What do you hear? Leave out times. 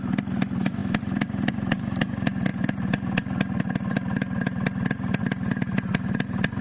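Yamaha RX100's two-stroke single-cylinder engine idling steadily.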